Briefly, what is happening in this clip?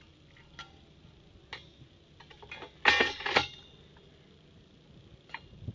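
Metal trench drain grates clanking: a few light metallic clicks.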